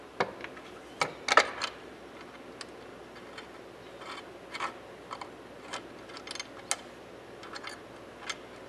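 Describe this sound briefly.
Light metal clicks and clinks of steel oil filter pliers being handled and put back together at the pivot and spring.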